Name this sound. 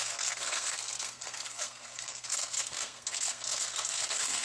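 aluminum foil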